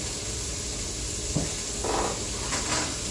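Chicken sizzling in grease in a skillet, a steady hiss, with a click and a couple of short scrapes of a utensil against the pan about halfway through.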